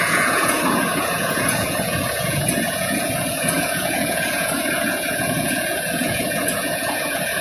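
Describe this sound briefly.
Fire engine running at its pump panel.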